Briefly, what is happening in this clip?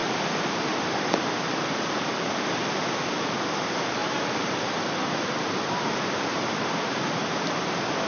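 Floodwater of the Clark Fork River rushing below a bridge: a steady, even noise of fast-moving water.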